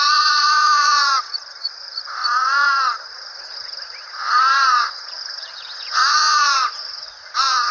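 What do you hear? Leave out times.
Nyala calf bleating in distress while caught by a lioness.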